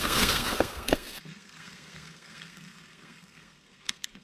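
Rushing noise and a few knocks from a fat bike being ridden over rough, boggy ground. After about a second and a half it cuts off abruptly to a faint low hum, with two small clicks near the end.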